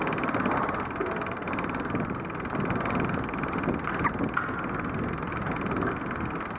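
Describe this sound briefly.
Steady hiss of wet road and rain noise during a bicycle ride in the rain.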